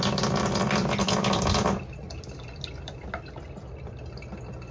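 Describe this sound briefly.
Water running from a sink faucet and splashing over hands.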